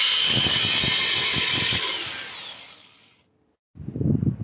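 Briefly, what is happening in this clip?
Angle grinder with a thin cutting disc cutting through a steel go-kart chain sprocket: a steady, loud, high-pitched grinding.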